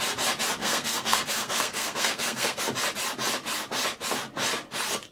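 Hand-sanding a curved wooden edge with 240-grit sandpaper wrapped around a round handle. Quick, even back-and-forth strokes come about five a second and stop about five seconds in, as the edge is smoothed.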